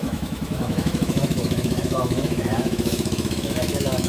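A small engine idling with a steady, fast low pulse, under a man's halting, tearful voice.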